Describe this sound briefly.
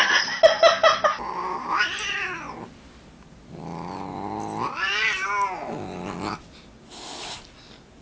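Siamese cat yowling at a dog in three drawn-out cries, each rising and falling in pitch.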